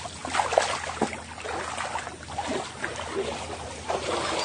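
Shallow creek water splashing and trickling as a child scoops and paddles in it with her hands, in small irregular splashes.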